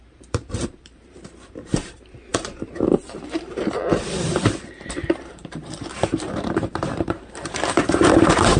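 Cardboard box flap being prised and torn open: scattered clicks and scraping, building to a loud rip of cardboard about seven and a half seconds in.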